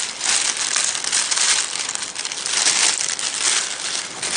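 White shoebox tissue paper crinkling and rustling as it is handled, in irregular rustles with no steady rhythm.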